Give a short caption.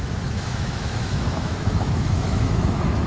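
Low, steady rumble of a concrete mixer truck's diesel engine running at a street work site.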